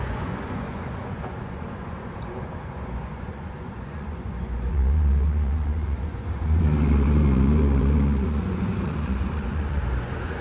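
Street traffic heard from above: car engines running and cars passing on the road, with a steady low rumble that swells about halfway through, when one engine is loudest for a few seconds.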